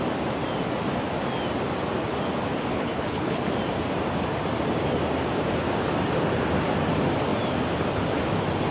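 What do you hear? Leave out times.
Steady rushing of water pouring over a low spillway weir.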